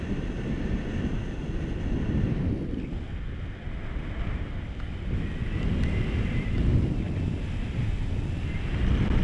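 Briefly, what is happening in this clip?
Airflow buffeting the camera microphone during a tandem paraglider flight, a loud continuous low rumble that swells and eases.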